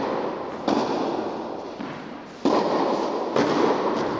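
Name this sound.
tennis ball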